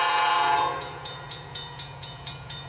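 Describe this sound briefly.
Metra diesel locomotive running as it pulls its train past.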